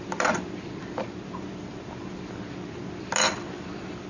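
Plastic Play-Doh tools and pieces clicking against a glass tabletop: a sharp click about half a second in, a faint one a little later, and a louder one near the end, over a faint steady hum.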